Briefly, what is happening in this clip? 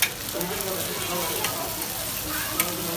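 Eggs sizzling on a large flat street-food griddle, a steady hiss, while metal spatulas clink and scrape against the griddle plate several times.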